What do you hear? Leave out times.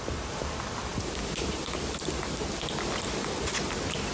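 Baby macaque chewing a mouthful of rice porridge, with many small wet lip-smacking clicks.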